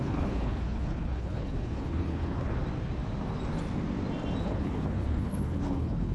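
Steady road and wind noise from a moving bicycle, with a low rumble and light traffic sound. The rumble grows stronger near the end.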